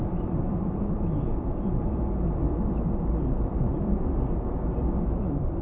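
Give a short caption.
Steady low rumble of a car's engine and tyres at road speed on asphalt, heard from inside the cabin.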